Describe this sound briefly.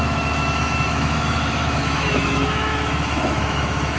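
Diesel engine of a Doosan DX225LCA crawler excavator running steadily as the machine moves and works its boom.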